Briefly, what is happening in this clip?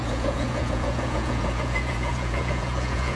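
Heavy diesel engine of earthmoving machinery running steadily with a deep drone.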